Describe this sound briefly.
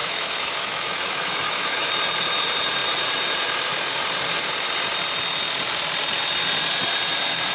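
MerCruiser 350 Magnum EFI Tournament Ski V8 inboard engine running steadily, heard up close in the open engine compartment.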